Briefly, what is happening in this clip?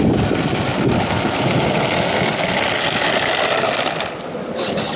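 Rasping scrape of a small cardboard RC plane's wheels and airframe on rough asphalt.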